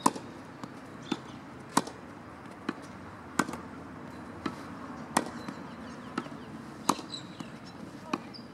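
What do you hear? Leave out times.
Tennis racket strings striking the ball in a rally, a sharp pop each time.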